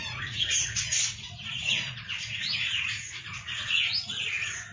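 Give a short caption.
Peach-faced lovebirds chattering in a near-continuous run of high squeaky chirps, broken by many sharp clicks and taps.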